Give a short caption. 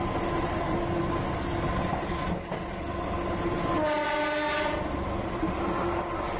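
Diesel locomotive horn sounding six blasts over the steady running noise and wheel clickety-clack of the passenger coach, heard from an open coach window.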